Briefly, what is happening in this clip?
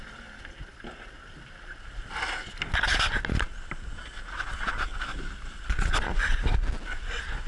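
Wind and water noise on a racing catamaran under sail: a steady low rumble of wind on the onboard camera's microphone and water rushing along the hulls, swelling into loud surges several times.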